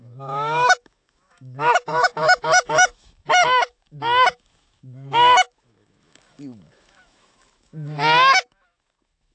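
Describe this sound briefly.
Canada goose calls blown by hunters.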